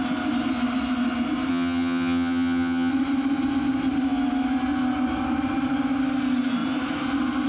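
FPV racing quadcopter's brushless motors and propellers whining steadily at high speed, recorded on the drone itself, with wind rush underneath. The pitch holds level and dips briefly about seven seconds in.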